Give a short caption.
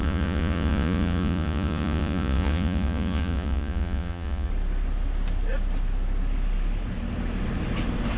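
Steady low engine and road rumble heard from inside a moving minibus.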